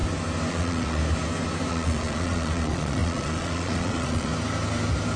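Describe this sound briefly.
Small tracked carrier's engine running steadily, with a few short clunks spread through.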